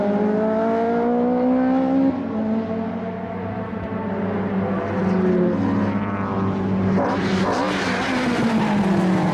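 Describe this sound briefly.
BMW E30 M3 DTM race cars' four-cylinder engines at high revs. The pitch climbs under acceleration, breaks at upshifts, and drops as cars lift and pass.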